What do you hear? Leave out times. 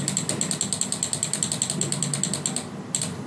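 Computer mouse clicking: a few single clicks.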